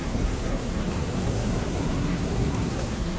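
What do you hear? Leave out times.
Heavy rain pouring steadily, with thunder rumbling over it.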